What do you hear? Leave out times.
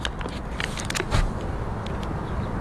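A person chewing a bite of almond chocolate bar, heard as scattered small clicks and crackles over a steady low outdoor rumble.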